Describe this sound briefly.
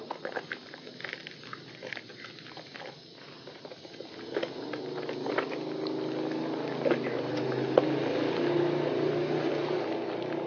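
Hands squeezing and kneading soaked, mushy Lervia milk soap in a basin of thick lather: wet squishing with many small crackles and pops of foam.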